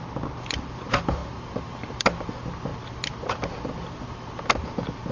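Computer mouse button clicks: about six sharp single clicks at uneven intervals, over a faint low steady hum.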